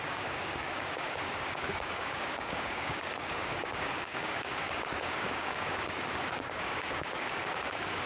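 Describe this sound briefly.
Steady rain with scattered sharp knocks and splashes as a hoe digs into waterlogged mud.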